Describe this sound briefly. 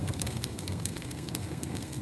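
Wood fire crackling: irregular sharp pops and snaps over a low steady rumble of burning logs.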